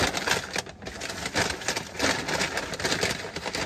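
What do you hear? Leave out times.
Paper takeout bag rustling and crinkling in irregular bursts as food is taken out of it.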